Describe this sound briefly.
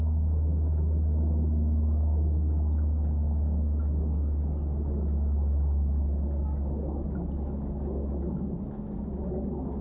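1966 Aero L-29 Delfin jet trainer's single turbojet engine passing overhead: a loud, steady rumble that swells and fades in waves.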